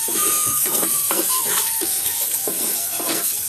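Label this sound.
spatula stirring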